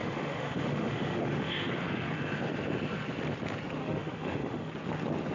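Wind buffeting the microphone from travelling along a road, with a vehicle engine running steadily underneath.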